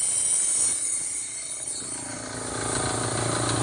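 Compressed air hissing loudly through an air-operated venturi vacuum pump as it pulls a vacuum on a car's A/C system. The hiss eases off, and a little past halfway the steady, rhythmic running of a small twin-tank electric air compressor comes in.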